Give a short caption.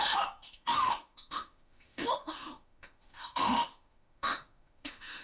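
A young woman coughing, gasping and retching over a toilet bowl in a string of harsh, irregular bursts.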